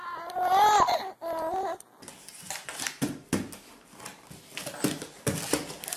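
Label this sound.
baby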